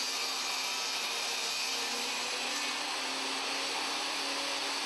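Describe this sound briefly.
Ryobi BT3100 10-inch table saw running at full speed.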